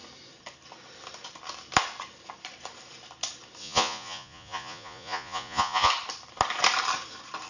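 Handling noise of a plastic RC helicopter and its packing pieces: rustling with several sharp plastic clicks and knocks as it is picked up and turned over in the hands.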